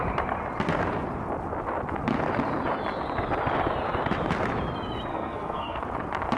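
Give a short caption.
Fireworks display going off: a dense, continuous run of bangs and crackling bursts, with short falling whistles recurring throughout.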